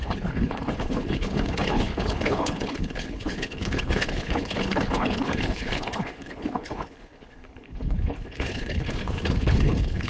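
Hardtail mountain bike rattling continuously over a rough dirt trail at speed: frame, chain and tyres clattering, with a short quieter stretch about two-thirds of the way through.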